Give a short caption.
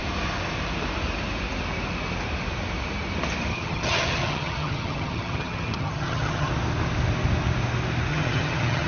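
Traffic on wet city streets under a steady hiss.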